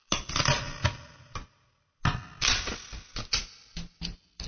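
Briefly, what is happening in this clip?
Scattered small clicks and crackles of a die-cut 3D puzzle piece being pushed out of its printed sheet and handled between the fingers.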